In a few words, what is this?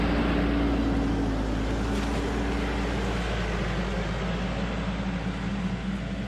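tractor engine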